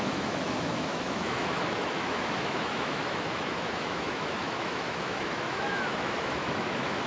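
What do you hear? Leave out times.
Heavy surf breaking on a sandy beach: a steady, loud wash of waves with no let-up, from storm-raised seas.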